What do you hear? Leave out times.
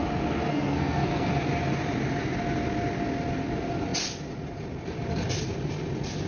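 Express train hauled by a WAP7 three-phase electric locomotive passing at speed: a steady heavy rumble of wheels on rail.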